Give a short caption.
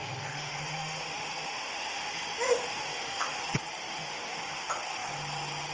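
Micro RC helicopter's rotor motors whirring steadily at floor level, the hum shifting up and down in pitch as the throttle changes.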